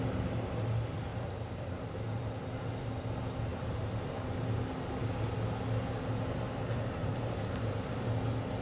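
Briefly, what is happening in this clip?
Steady low drone of the car ferry Silver Queen's machinery as it berths.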